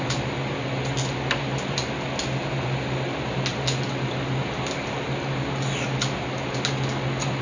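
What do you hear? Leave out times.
Snow crab leg shells cracking and snapping as they are broken open, in scattered sharp clicks at irregular intervals over a steady background hum.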